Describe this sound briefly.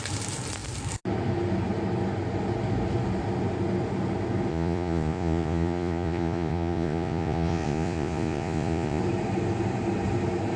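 Pork, celery and tofu strips sizzling in a hot wok as a wooden spatula stirs and scrapes them: a dense steady hiss with small clicks.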